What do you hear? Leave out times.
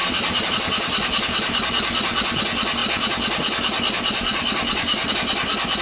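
Homemade single-cylinder slide-valve steam engine running on compressed air at 5 psi line pressure.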